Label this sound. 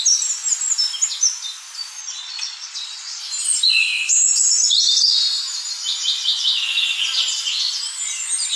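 bird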